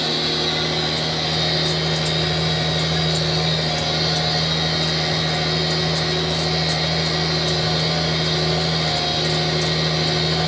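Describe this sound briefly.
Tractor engine running steadily under load while driving a Claas grass tedder, a constant drone with a steady high whine above it.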